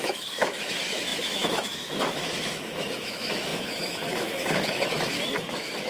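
Electric R/C monster trucks racing over dirt: a steady whine of motors and gears with rattling drivetrain, and a few sharp knocks as the trucks bump over the ramps.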